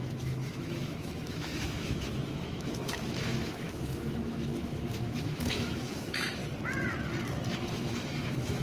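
A dry sand-and-cement block crumbling in bare hands, loose grains crackling and pouring, over a steady low hum of background noise. A sharp click about five and a half seconds in, then a short high chirp.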